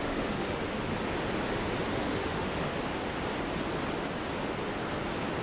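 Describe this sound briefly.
Steady, unbroken rush of falling water from the river weir beside the lock.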